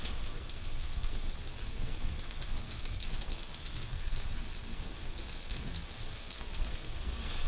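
Typing on a computer keyboard: a fast run of light keystrokes as a sentence is typed out.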